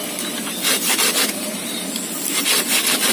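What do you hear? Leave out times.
Hand saw cutting through a tree branch, likely waru (sea hibiscus). A few separate strokes come first.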